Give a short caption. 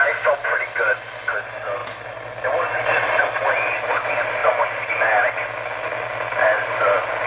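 A ham operator talking over a two-meter FM repeater, heard through a VHF radio's speaker as thin, band-limited speech over steady hiss from a weak, distant signal.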